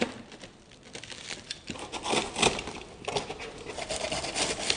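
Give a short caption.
Plastic stretch wrap and a cardboard box being cut and torn open by hand: irregular crinkling, tearing and rustling in bursts, with the odd knock of cardboard.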